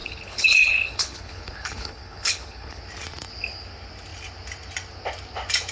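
Light clicks and clinks of a hairpipe necklace as it is lifted and put on over the head, with a brief high squeak about half a second in.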